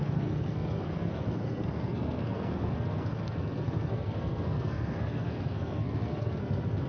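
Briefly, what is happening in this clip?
Honda Forza 300 scooter's single-cylinder engine idling through a baffled aftermarket exhaust, under the steady hum of idling traffic around it.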